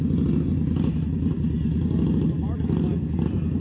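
Motorcycle engine running steadily at low revs close by, its rumble holding even without revving up or down. Faint voices of onlookers come through briefly near the middle.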